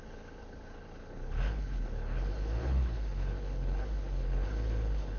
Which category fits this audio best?
Sound effects > Vehicles